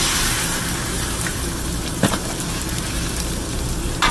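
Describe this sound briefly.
Eggs frying on a hot Blackstone flat-top griddle: a steady sizzle that swells several times as fresh eggs are cracked onto the plate, with a few sharp taps of shells being cracked.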